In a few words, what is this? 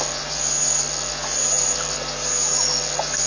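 insects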